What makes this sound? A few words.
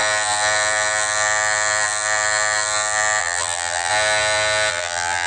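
hair clippers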